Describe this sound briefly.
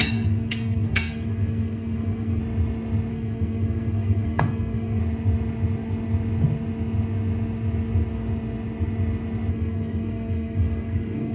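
Steady mechanical hum, like a kitchen appliance or fan running.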